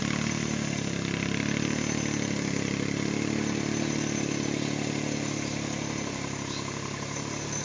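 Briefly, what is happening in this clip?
VST Mitsubishi mini tractor's diesel engine running steadily as it drives through a field with its mounted sprayer misting.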